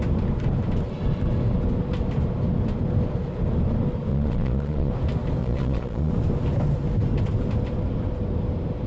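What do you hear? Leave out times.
Car engine and tyre noise heard from inside the cabin while driving: a steady low rumble with a faint steady hum and scattered light knocks.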